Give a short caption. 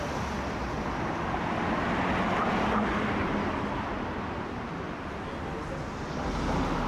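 BMW M3 sedan (G80, twin-turbo inline-six) driving past in city traffic.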